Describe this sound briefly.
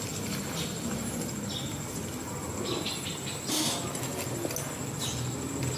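An insect, cricket-like, trilling steadily on one high pitch, with faint rustling and handling noise.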